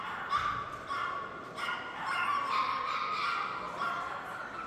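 Dogs barking and yapping repeatedly, short barks following one another about every second.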